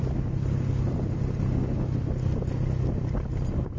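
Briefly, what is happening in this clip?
A motor vehicle's engine running steadily at cruising speed, a constant low hum with wind and road noise over it.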